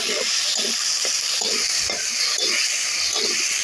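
Metal spatula scraping and stirring spice paste and chopped tomatoes around a large metal kadai, in short strokes about twice a second, over a steady sizzle of frying in oil.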